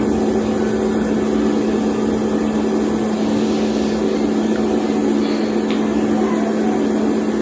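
Steady low hum with a faint even hiss beneath it, the constant background noise of a small room, with no distinct event.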